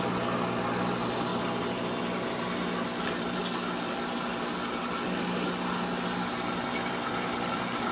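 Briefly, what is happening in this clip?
Aquarium filter pump running with a steady electric hum over a soft, even hiss.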